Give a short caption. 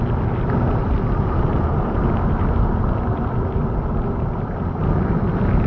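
Steady, muffled low rumble of water heard through a submerged action camera's waterproof housing, with no distinct events.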